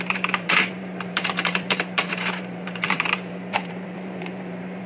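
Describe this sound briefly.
Typing on a backlit mechanical keyboard.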